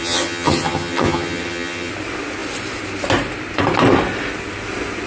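Soft taps and light knocks of hands setting filled hopia dough rounds down on a pan and pressing them flat. A handful of short taps, with the loudest about three and a half seconds in.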